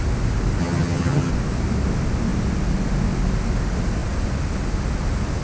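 Steady low rumble of wind buffeting the camera microphone outdoors, with no distinct splashes or knocks standing out.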